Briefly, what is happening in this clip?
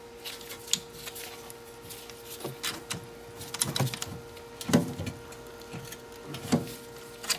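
Irregular metal clicks and knocks of a threaded brake caliper piston wind-back tool being fitted and worked against a rear caliper piston.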